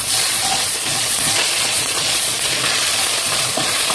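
Grated ginger sizzling in hot oil with fennel seeds and asafoetida in a kadai: a steady frying hiss, with a wooden spatula stirring and scraping the pan.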